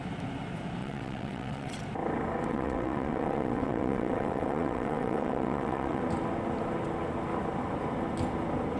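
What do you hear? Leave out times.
Steady mechanical drone of a running engine, like a large vehicle idling, with several steady tones over a rumble.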